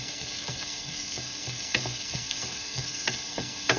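Chopped onions sizzling in hot oil in a non-stick pan while a wooden spatula stirs them. The spatula knocks against the pan about four times a second, with a few sharper clicks, the loudest near the end.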